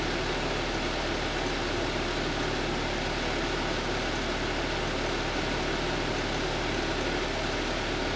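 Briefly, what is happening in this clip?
Parked fire apparatus idling, heard from inside the cab: a steady, even engine and fan hum with no change.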